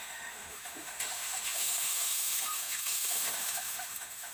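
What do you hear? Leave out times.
Water poured in a thin stream into a stainless steel pot of chicken and broth, splashing into the liquid.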